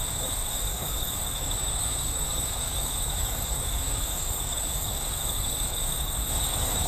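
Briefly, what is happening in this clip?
Crickets chirping steadily with an unbroken high-pitched trill, over a steady low rumble.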